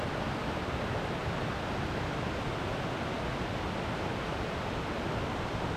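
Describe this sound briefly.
Waterfall running: a steady, loud rush of falling water, even and unbroken.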